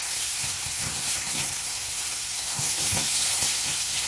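Thick egg and tomato masala sizzling in a non-stick frying pan while a silicone spatula stirs it, with soft, irregular scraping strokes under a steady hiss.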